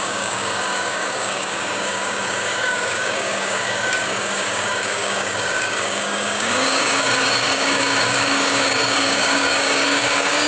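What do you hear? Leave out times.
Electric hand mixer running steadily, its beaters whipping a thick ice cream base in a steel pan.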